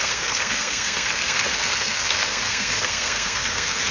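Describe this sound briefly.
Water pouring off a small garden water wheel and a fountain jet splashing into a pond.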